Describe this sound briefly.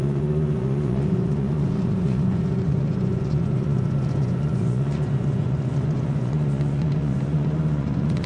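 KiHa 281 series diesel limited express heard from inside the carriage as it gathers speed: a steady diesel engine drone over rail running noise.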